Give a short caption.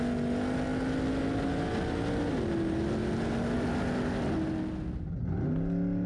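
Big-tire drag truck's 434-cubic-inch V8 running hard down the drag strip.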